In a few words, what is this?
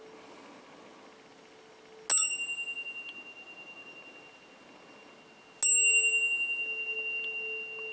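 tuning fork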